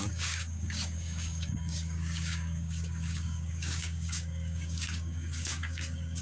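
A cat chewing and crunching food, irregular short crisp clicks, over a steady low hum.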